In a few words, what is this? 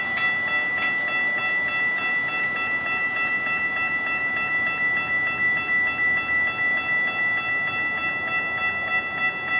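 crossing bell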